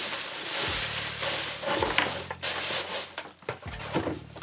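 Tissue paper rustling and crinkling as it is pulled off a sneaker. The rustling is steady for the first couple of seconds, then breaks into short scattered rustles and handling noises.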